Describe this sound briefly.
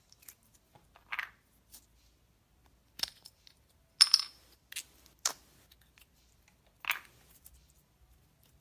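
Small hard-plastic slime capsule being handled and its snap-on lid pried off: a scattering of sharp plastic clicks and snaps.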